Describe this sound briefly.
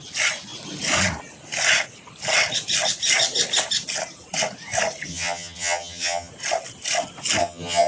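A cow being milked by hand.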